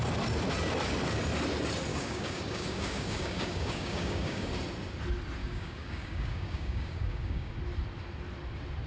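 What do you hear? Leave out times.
Freight train of loaded tank cars rolling past close by, a loud, dense rumble and clatter of steel wheels on the rails.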